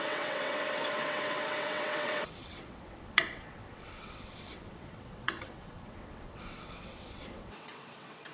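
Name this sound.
hand plane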